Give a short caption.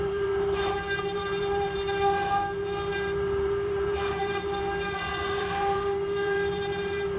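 CNC router spindle whining at a steady pitch as a small carving bit cuts an ornament into an MDF board.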